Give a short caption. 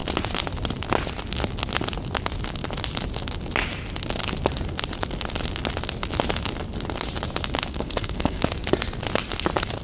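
Wood logs burning in a fireplace, crackling with a dense run of irregular sharp pops and snaps over a steady low hiss.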